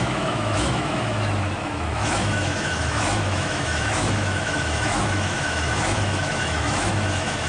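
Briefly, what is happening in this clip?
Pulling tractor's engine running loudly.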